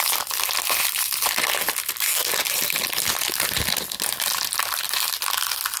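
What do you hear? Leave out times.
A 1991 Topps Stadium Club hockey card pack being torn open.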